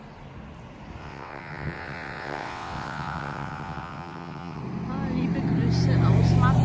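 Road traffic: cars driving past on a multi-lane road. A vehicle's engine and tyre noise build up and are loudest about five and a half to six and a half seconds in as it passes close by.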